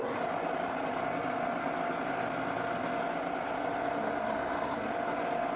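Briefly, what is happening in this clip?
Drill press running steadily with a 1/4-inch brad point bit, a constant motor tone, while drilling a row of shelf-pin holes to a set depth in a wooden cabinet side.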